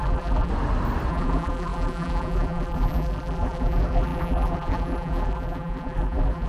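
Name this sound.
traffic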